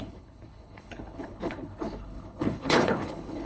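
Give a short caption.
Metal clanks and knocks as a car door's window regulator is worked loose and lifted out of the door panel.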